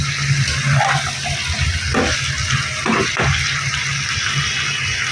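Potato and brinjal pieces with fried onion and prawns sizzling in oil in a wok as a spatula stirs them, with a few short scrapes of the spatula against the pan.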